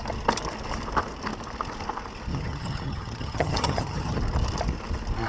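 Mountain bike riding fast downhill over rocky dirt singletrack: a low rumble from the tyres and frame, with scattered clicks and knocks as the bike jolts over rocks and ruts.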